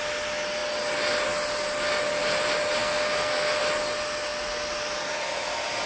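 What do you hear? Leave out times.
Parlux 3500 hair dryer running continuously: a steady rush of blown air with a faint constant whine underneath.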